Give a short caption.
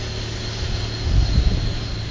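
Hino truck's diesel engine working hard as it pulls a container trailer uphill.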